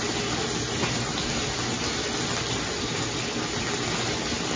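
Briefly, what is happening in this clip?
Sliced meat sizzling on a round electric tabletop grill plate, a steady hiss.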